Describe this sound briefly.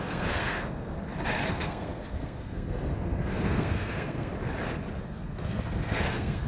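Wind buffeting a head-mounted camera's microphone while riding a snowboard fast downhill, with the board's edge scraping and hissing over packed, chopped-up snow several times.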